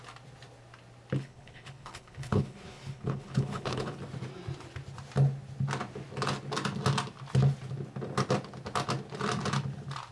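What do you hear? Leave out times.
Rex Cube, a corner-turning plastic twisty puzzle, clicking and clacking as its corners are turned fast, in bursts of rapid clicks with brief pauses between them.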